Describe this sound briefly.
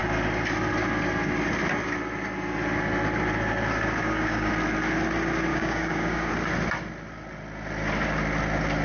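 Bobcat S300 skid-steer's diesel engine running steadily while its Brushcat rotary brush cutter chews through small pine trees, with wood crunching and splintering.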